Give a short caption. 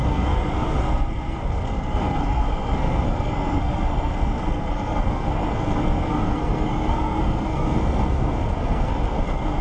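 Motorcycle engine running on the move, its pitch climbing slowly in long stretches and dropping back a few times, over steady wind and road noise.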